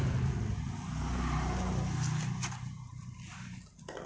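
A motor vehicle engine running nearby, a low steady hum that fades away over the last second or so, with a couple of light clicks about halfway through.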